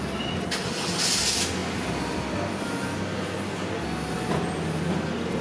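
Steady low rumble of a motor vehicle, with a sharp click a little under a second in and a brief hiss just after.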